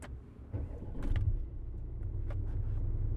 Soundscapes > Urban
Car turning on and start driving
The sound of a car which is turned on and then starts driving. It is an Audi A4 and it produces this low-frequency mellow sounds that can be used similar to some kind of fat noise.
parking, car, motor, keys